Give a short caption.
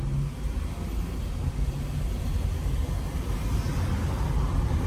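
Car in city traffic heard from inside: a low steady hum while stopped.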